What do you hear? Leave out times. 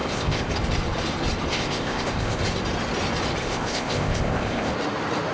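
Caterpillar crawler bulldozer running, its diesel engine under a dense, steady clatter of its steel tracks.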